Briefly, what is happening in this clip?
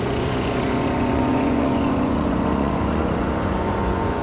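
Steady drone of vehicle traffic and engine noise.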